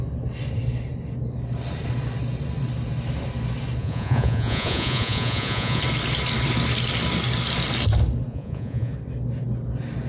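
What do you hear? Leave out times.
Bathroom sink tap running.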